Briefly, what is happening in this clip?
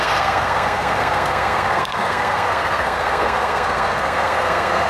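A few faint clicks.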